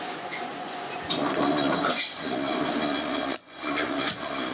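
A machine's motor running steadily with a hum, over light clinks of metal parts being handled. The running sound drops out for a moment a little past halfway, then resumes.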